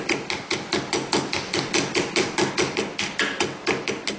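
Ball peen hammer tapping rapidly and evenly, about five or six taps a second, on gasket paper laid over a metal intake manifold flange held in a vise. The taps cut the paper along the flange edge to form a new carburetor gasket.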